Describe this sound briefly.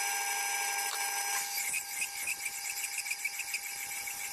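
Powered sharpening wheel running with a steady whine while the steel edge of a chipped Baccarat Damashiro knife is ground against its rim, a scratchy grinding noise as the chipped edge is ground back.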